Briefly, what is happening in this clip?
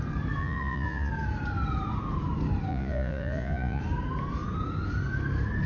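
Emergency vehicle siren wailing.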